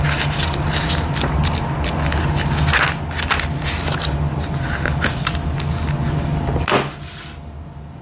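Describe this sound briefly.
Paper pages of a small instruction booklet rustling and turning as they are leafed through, with a few sharper page snaps, over a steady low hum.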